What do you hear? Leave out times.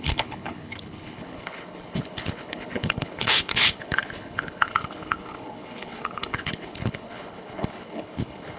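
Metal clinks, knocks and light scrapes of a socket extension and loose parts as connecting-rod caps are unbolted from the crankshaft of a Mercedes M156 V8 during teardown. A few sharp, loud clacks stand out among lighter clicks.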